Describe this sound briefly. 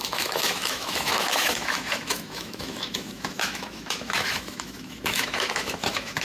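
Paper wrapping being torn open and crumpled by hand around a paperback book.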